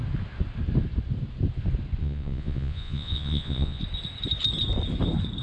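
Wind buffeting the microphone as a gusty, uneven rumble. From about halfway a thin, steady high ringing tone joins it.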